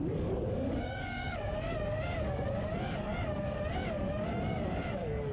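An FPV freestyle quadcopter's brushless motors whining. The pitch climbs sharply as the throttle comes up, then keeps rising and falling as the pilot works the sticks, over heavy wind rumble on the onboard microphone.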